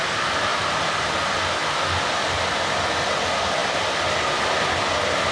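Water running from a handheld shower head into a plastic washbowl, filling it with warm water: a steady, even rush of water.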